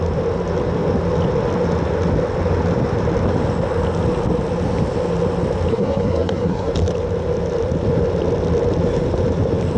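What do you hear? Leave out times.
Steady wind and road noise on a bicycle-mounted action camera riding at about 34 km/h, with a few small clicks.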